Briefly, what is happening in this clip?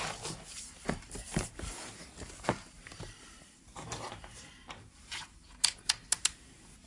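A black padded case being handled and unzipped: zipping, rustling and scraping.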